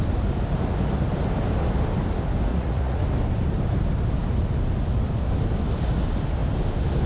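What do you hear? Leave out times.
Steady wind and road noise from a moving car, with wind buffeting the microphone.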